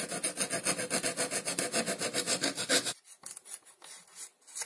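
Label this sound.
rotary tool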